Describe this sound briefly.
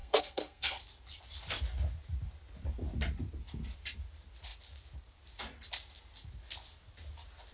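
Scattered light clicks, taps and rustles at irregular times, from a person moving about on foot and kittens playing with toys, over a steady low rumble.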